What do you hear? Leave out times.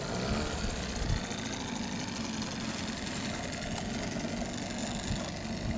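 Small outboard motor on an aluminium boat running at low speed as the boat comes alongside.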